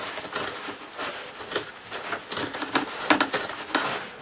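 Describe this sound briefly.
Scissors cutting through the edge of a thick woven carpet runner: a quiet, irregular run of short snips as the blades close through the pile.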